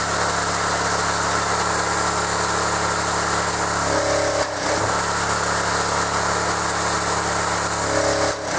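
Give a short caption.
Möller 6.5 hp 196 cc single-cylinder petrol engine running steadily, driving the hydraulic pump of a homemade log splitter.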